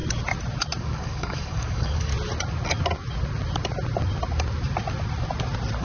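Hands working a frame bag and battery cable on an e-bike: scattered light clicks and small knocks of straps, plastic and cable being handled. Under them runs a steady low rumble.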